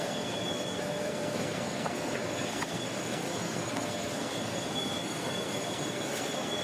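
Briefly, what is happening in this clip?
Steady din of cabbage-washing machinery: churning, air-bubbled water in stainless wash tanks and running conveyors, with a steady whine running through it.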